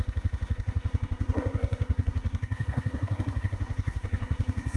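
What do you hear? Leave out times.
Small vehicle engine running steadily with a low, even, rapid pulsing.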